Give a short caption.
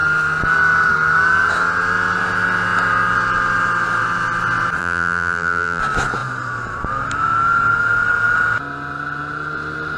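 Snowmobile engine running steadily at travelling speed with a high whine.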